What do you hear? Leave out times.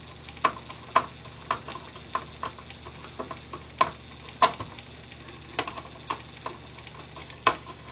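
Screwdriver working a light switch's mounting screws, with the switch handled against a plastic electrical box.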